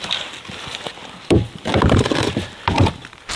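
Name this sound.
hand saw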